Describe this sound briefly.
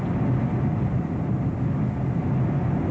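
Steady rumble and rush of airliner cabin noise in flight, the jet engines and airflow heard from inside the cabin.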